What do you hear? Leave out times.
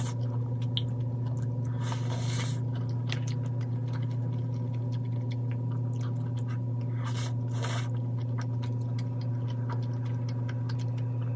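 Mukbang eating sounds of spicy tteokbokki with glass noodles: wooden chopsticks clicking and scraping in a plastic container, and chewing.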